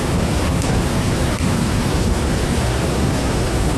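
Small fly-tying scissors clicking: three short, sharp clicks, the loudest near the end as the blades close at the fly, over faint hiss.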